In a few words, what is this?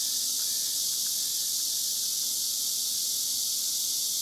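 insects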